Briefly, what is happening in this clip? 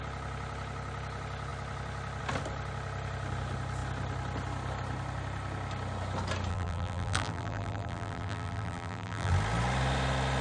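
Yanmar ViO30 mini excavator's three-cylinder 3TNE82A diesel running steadily, its note stepping up and down as the hydraulics take load while the boom and bucket move.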